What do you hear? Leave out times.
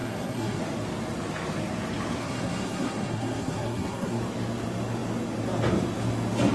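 Cooking sounds at a large pot over a gas burner.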